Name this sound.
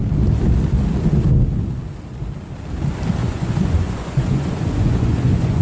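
thunderstorm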